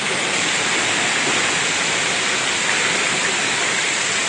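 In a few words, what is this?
stream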